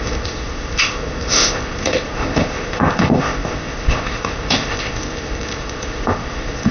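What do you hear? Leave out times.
Close-miked eating sounds: a spoon clicking and scraping in a plastic tub of rice and stew, with wet chewing and mouth sounds. These come as scattered sharp clicks and short squishy bursts over a low steady hum.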